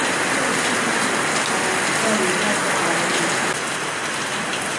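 Steady rain falling, an even hiss, with faint murmuring voices in the background.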